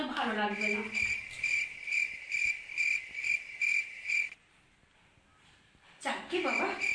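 Cricket chirping steadily, about two to three chirps a second. It drops out with all other sound for over a second about halfway through, then resumes.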